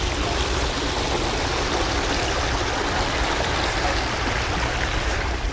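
Shallow creek water running over rocks in a small riffle, a steady rushing trickle.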